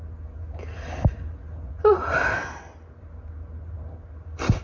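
A woman draws a breath, then lets out a long, voiced sigh of frustration. Two sharp clicks come near the end.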